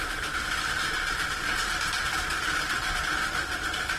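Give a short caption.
A flock of domestic pigeons in a loft flapping and landing at the feeding troughs: fluttering wings, sharp wing claps and knocks scattered throughout, with some cooing. A steady high-pitched hum runs underneath.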